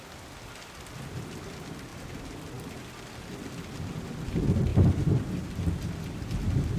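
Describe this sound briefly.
Steady rain with muddy floodwater running across a paved road.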